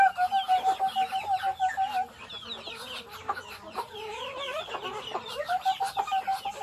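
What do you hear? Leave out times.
A flock of chickens feeding: chicks peeping constantly and hens clucking.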